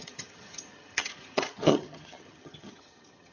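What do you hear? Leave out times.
Screwdriver and small metal parts clicking and knocking against the metal case of the instrument while its cover screws are undone: a few sharp separate clicks.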